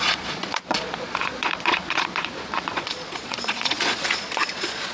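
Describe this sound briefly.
Light metal clinks and knocks of titanium camping mugs and a lidded mug pot being handled.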